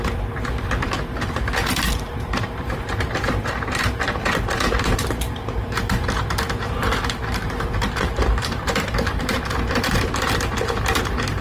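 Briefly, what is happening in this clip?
Phillips screwdriver driving small screws into a 3DR Solo drone's plastic body by hand: a run of quick, irregular clicks and ticks.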